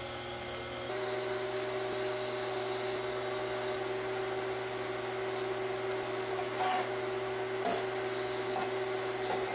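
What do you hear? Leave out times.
TIG welding arc buzzing steadily on a steel engine mount bracket.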